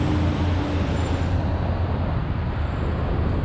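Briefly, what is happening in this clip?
Steady road traffic noise with a low engine rumble that swells and eases as vehicles pass.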